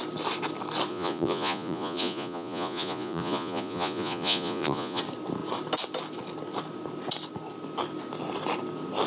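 A person chewing crunchy food with the mouth close to the microphone: irregular crisp crunches and small clicks, a few louder bites among them.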